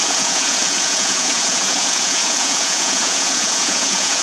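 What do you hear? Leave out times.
Small waterfall pouring in thin streams off a rock overhang and splashing into a shallow pool: a steady, bright hiss of falling water.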